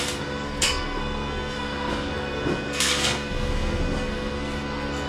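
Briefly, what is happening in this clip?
About five sharp knocks, unevenly spaced.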